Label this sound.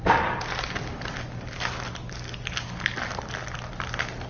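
cloth and paper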